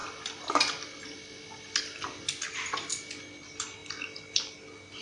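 Hand-eating sounds: fingers mixing rice with fish curry on a steel plate and then chewing, heard as faint, irregular soft clicks and squishes.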